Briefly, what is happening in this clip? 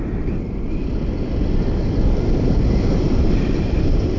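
Airflow buffeting an action camera's microphone in paraglider flight: a loud, steady rush that swells and eases several times.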